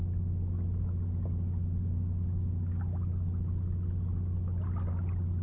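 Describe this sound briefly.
A steady low hum that holds one unchanging pitch.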